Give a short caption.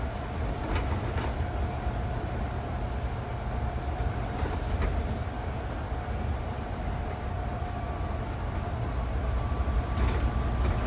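Inside a Scania N250UD double-decker bus at cruising speed: its five-cylinder diesel engine and the road noise make a steady low drone, with a steady whine on top. A few short rattles and knocks come from the bus body.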